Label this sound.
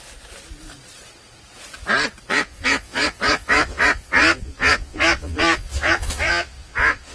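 bird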